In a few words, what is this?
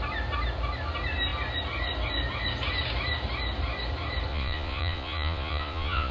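birds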